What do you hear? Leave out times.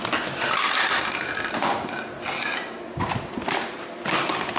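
Small cardboard boxes being handled and emptied, and plastic LED bulbs knocked and set down on a hard table top: irregular clicks and light knocks, with several short bursts of rustling and scraping from the cardboard.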